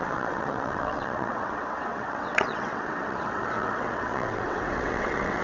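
Outdoor street ambience: a steady dull hum of distant traffic with faint bird chirps and two sharp clicks, one about two and a half seconds in and one near the end. The sound cuts off abruptly just before the end.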